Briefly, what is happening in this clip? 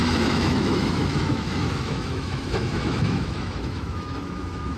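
Heavy diesel dump truck running, a continuous low engine drone with louder stretches.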